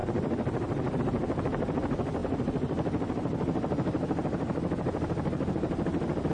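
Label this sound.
helicopter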